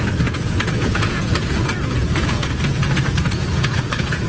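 Engine-driven machinery running loudly with a rapid, steady clatter, cutting off suddenly at the end.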